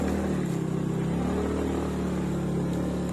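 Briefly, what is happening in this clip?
A small engine, most likely a motorcycle's, running steadily at low revs, its pitch wavering slightly up and down.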